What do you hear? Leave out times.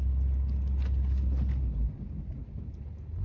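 Plow-equipped Dodge Ram 2500 pickup running slowly while pushing snow, heard from inside the cab as a low, steady rumble.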